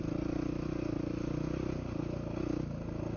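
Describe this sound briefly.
Dirt bike engine running as the bike is ridden.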